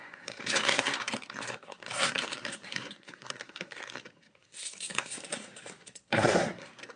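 Clear plastic zip-lock bag crinkling as it is handled and opened, with small stainless steel hardware (D-rings, quick links, tri-gliders) clinking against each other as it is tipped out. There is a louder clatter near the end.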